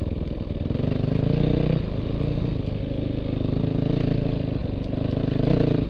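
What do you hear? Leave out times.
Dirt bike engine up close, revving in short bursts and easing off between them as the bike is ridden slowly over rough ground.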